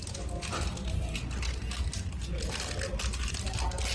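Plastic food packaging crinkling and rustling as it is handled, in a run of irregular rustles.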